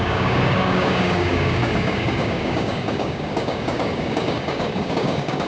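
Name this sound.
freight train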